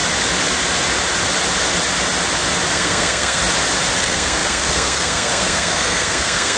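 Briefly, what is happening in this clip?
Waterfall pouring down a rock face into a pool, a steady, even rush of water.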